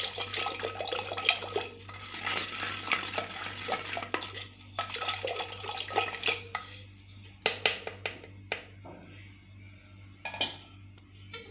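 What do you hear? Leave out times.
Thick curd being churned by hand with a wooden stick in a clay pot: continuous wet sloshing and stirring with small clicks of wood on the pot.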